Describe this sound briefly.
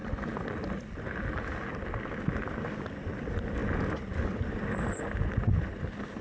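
Mountain bike riding down a rough dirt trail: tyres rumbling over the ground and the bike clattering with many small knocks, growing louder as the run goes on.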